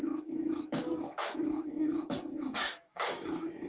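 Solo beatboxing: a sustained low bass tone held by the voice, broken by sharp snare-like hits about every half second. The sound stops briefly about three seconds in, then resumes with a hit.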